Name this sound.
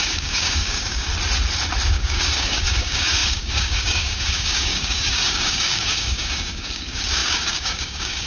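rustling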